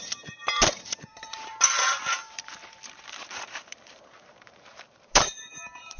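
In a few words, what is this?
gunshots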